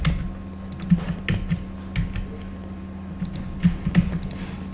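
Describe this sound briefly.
Computer keyboard keystrokes and mouse clicks, irregular and scattered, over a faint steady low hum.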